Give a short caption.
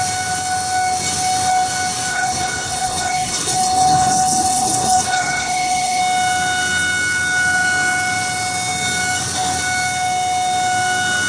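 High-speed CNC milling machine's spindle with a small end mill cutting an aluminium sheet: a steady high-pitched whine with overtones, over a hiss of cutting.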